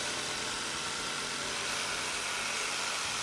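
Power saw cutting through a rhino's horn during dehorning: a steady grinding noise that holds at one level throughout.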